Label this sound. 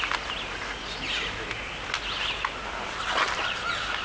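outdoor ambience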